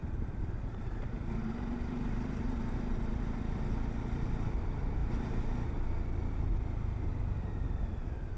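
Motorcycle engine running steadily at low road speed, heard from the rider's seat with a constant low rumble and road and wind noise.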